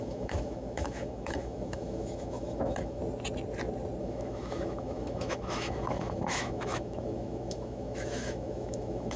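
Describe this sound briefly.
Metal fork scraping and tapping against a plastic steamer tray while stirring rice and vegetables: irregular light scratches and clicks over a steady low hum.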